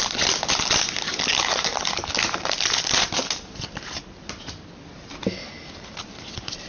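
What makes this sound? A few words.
foil wrapper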